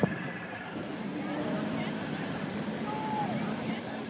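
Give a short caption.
Crowd of people talking as they walk past outdoors, over a steady low hum.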